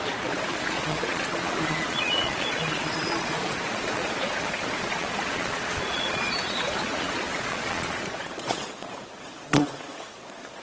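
Steady rushing water with an insect buzzing on and off, and a few brief high peeps. Near the end the water sound drops away and two sharp snaps stand out, the second louder.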